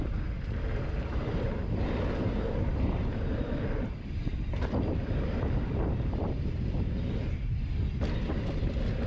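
Riding a Trek Roscoe 9 mountain bike fast on a dirt trail: wind rushing over the microphone, tyres rolling on dirt and the bike rattling over bumps, with a couple of sharp knocks about halfway and near the end.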